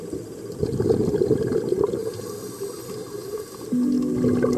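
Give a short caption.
Underwater sound picked up by a diving camera: irregular gurgling, rumbling surges of scuba divers' exhaled regulator bubbles.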